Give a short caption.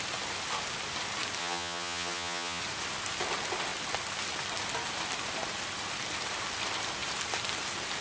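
Steady rain falling, an even hiss with a few sharp ticks standing out.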